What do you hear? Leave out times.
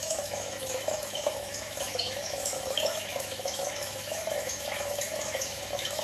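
Aquarium aeration bubbling steadily, with small bubbles trickling and ticking at the water surface over a low steady hum.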